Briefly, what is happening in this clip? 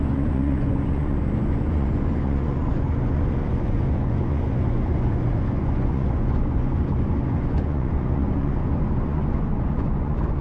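A motor vehicle running steadily: a continuous engine hum whose pitch shifts slowly, mixed with road noise.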